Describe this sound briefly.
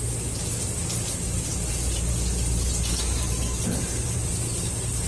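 Steady rain with water running, a continuous even hiss over a low hum.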